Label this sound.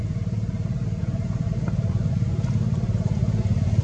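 vehicle engine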